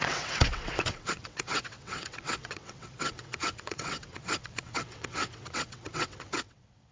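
A knife blade scraping fine wood shavings for tinder onto a piece of birch bark, in short repeated strokes about two to three a second, stopping suddenly near the end. A single thump comes about half a second in.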